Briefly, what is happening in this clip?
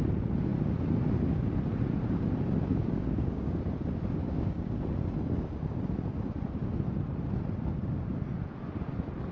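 Steady wind buffeting on a microphone mounted outside a moving car, mixed with road and tyre noise from the car driving along.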